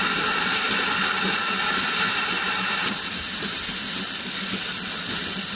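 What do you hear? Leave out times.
Steady hiss of steam escaping from the GWR Manor-class 4-6-0 steam locomotive Foxcote Manor as it coasts slowly, with no exhaust beats. The tone of the hiss shifts a few times.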